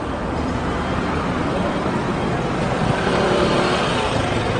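Busy street-market ambience: a steady wash of noise with a motor scooter running past, rising a little about three seconds in, and a faint murmur of voices underneath.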